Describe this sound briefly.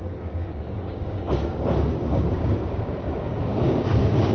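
Kintetsu 22600 series 'Ace' electric limited express rolling slowly into a station and past.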